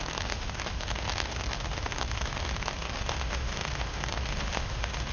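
Low rumble of a distant approaching freight train under a steady crackling hiss on the microphone.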